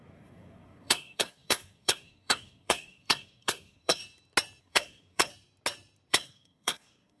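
A quick run of about sixteen sharp, ringing metallic clinks that gradually slow down and grow fainter.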